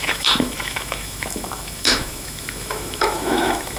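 Close-miked chewing and wet mouth sounds from eating sauce-coated king crab meat, with two sharp clicks about half a second and two seconds in.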